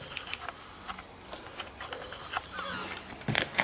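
Handling noise: scattered small clicks and rustles of equipment being fiddled with, with a couple of sharper clicks about three and a half seconds in.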